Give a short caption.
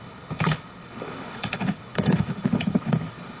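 Irregular plastic clicks and taps from a small screwdriver and fingertips working in an opened laptop's chassis while freeing the DC power jack.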